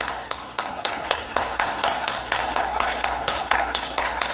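One person clapping at a steady, even pace, nearly four claps a second.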